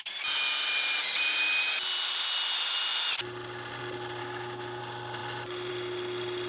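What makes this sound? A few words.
drill press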